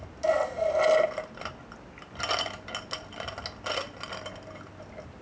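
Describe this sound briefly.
Ice cubes clinking in a drinking glass, with sips and slurps of juice through a straw.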